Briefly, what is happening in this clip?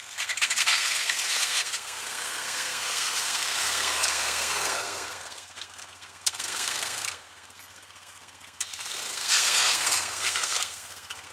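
Yamaha Rhino 660 UTV's single-cylinder engine running as the machine plows snow back and forth.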